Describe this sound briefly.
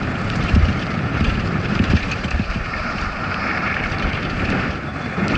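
Mountain bike descending a dry dirt downhill trail: steady rushing noise of tyres on loose dirt and wind over the camera microphone, with knocks and rattles from bumps.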